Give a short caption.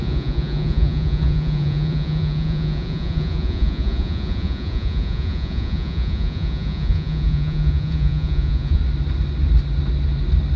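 Cabin noise of a Boeing 737-800 taxiing, heard from a window seat beside the wing: its CFM56-7B engines at idle under a steady low rumble, with a steady hum and a thin high whine.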